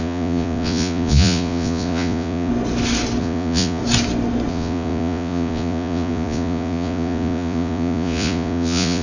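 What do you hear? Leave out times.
Fingers pressing and turning a pickle in crushed Flamin' Hot Cheetos crumbs in a glass bowl: soft scattered crunchy rustles and small clicks.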